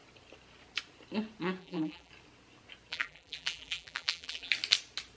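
Snow crab shells cracking and snapping as a cluster is broken apart by hand: a quick, irregular run of sharp crackles from about halfway in. Earlier comes a short wordless hum, "mm-mm-mm".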